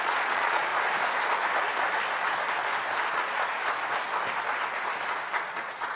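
Audience applauding, the clapping dying away near the end, where a steady high tone begins.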